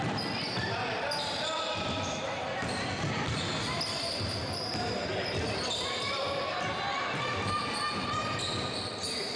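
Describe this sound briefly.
Basketball bouncing on a hardwood court during live play, with players' and spectators' voices calling out throughout, echoing in a gym.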